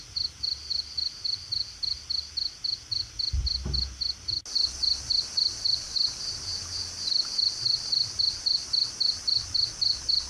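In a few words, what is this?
cricket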